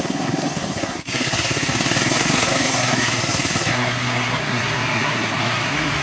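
A small engine running steadily with a fast, even pulse. It drops out for an instant about a second in, then changes tone abruptly about three and a half seconds in and carries on steadily.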